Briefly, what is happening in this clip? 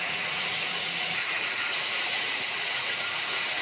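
Steady, loud hissing noise of stone-yard machinery.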